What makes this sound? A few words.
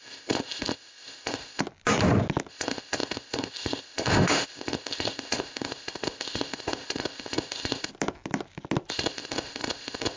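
tapping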